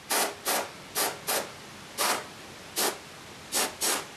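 A paintbrush worked in eight short, scratchy rubbing strokes, unevenly spaced and some in quick pairs, while paint is being applied.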